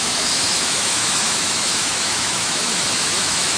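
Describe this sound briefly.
Rushing water of a rocky mountain stream cascading over boulders at a small waterfall, a steady, even rush.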